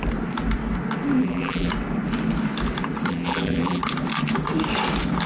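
Light, irregular plastic clicks and taps as a small 1/24-scale Axial Ford Bronco RC truck is picked up, tilted and handled while its body is felt over for clips, with a slightly louder cluster of clicks about three and a half seconds in.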